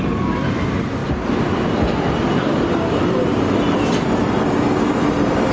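Hiroshima streetcar running along the street-level track into a tram stop, a steady rumble of wheels and motor.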